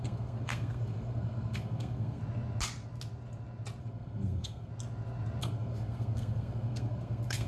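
Sharp snaps and clicks of crab shell being cracked and picked apart by hand, loudest about a half and two and a half seconds in, with a quick cluster near the end. A low steady hum runs underneath.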